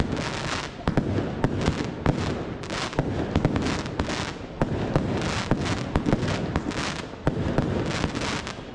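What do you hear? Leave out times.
Fireworks display.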